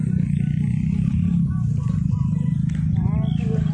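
Wind buffeting the microphone: a steady, fluttering low rumble, with faint voices in the background.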